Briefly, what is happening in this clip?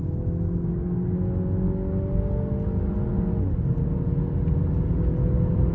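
Mini Cooper S's 2.0-litre turbocharged four-cylinder engine pulling hard in Sport mode, heard from inside the cabin.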